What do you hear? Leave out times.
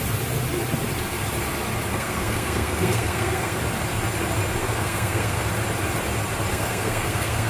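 Gas burner of a Burnham steam boiler running with a steady low rumble, while water gushes out of the open boiler drain.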